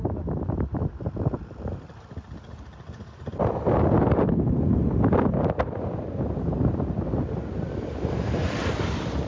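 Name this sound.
vehicle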